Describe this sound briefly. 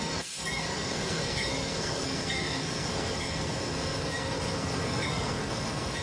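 Amtrak GE P42DC diesel locomotive running close by, its diesel engine giving a loud, steady drone with humming tones.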